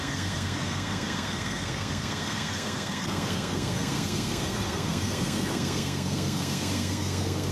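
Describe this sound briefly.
Churning, rushing wake water off the stern of a catamaran ferry under way, a loud steady roar of spray with the ferry's engines droning low and steady underneath.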